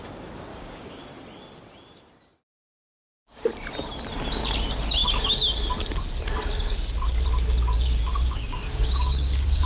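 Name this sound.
bird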